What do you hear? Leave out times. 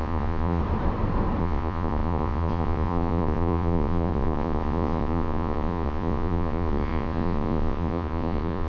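Steady running noise inside a Badner Bahn (Wiener Lokalbahnen) light-rail car moving along the line: wheels rolling on the rails with a constant rumble and a faint steady hum.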